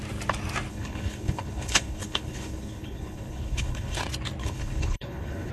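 Reflective panels of a foldable solar panel cooker being handled and folded: scattered light clicks and rustles, over a faint steady low hum.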